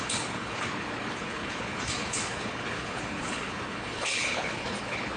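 Light clicks and taps from hands fastening a bolt at a joint of a metal furniture frame, then one sharper knock about four seconds in, over a steady hiss.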